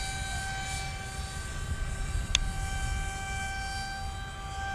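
Electric brushless motor and cut-down propeller of an RC F-22 Raptor model plane flying overhead, a steady whine that fades slightly near the middle and comes back, with wind rumbling on the microphone. A single short click about two and a half seconds in.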